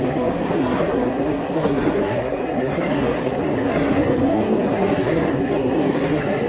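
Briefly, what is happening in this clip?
Double-stack intermodal train rolling past.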